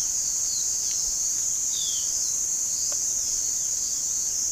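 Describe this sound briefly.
Steady high-pitched insect chorus in woodland.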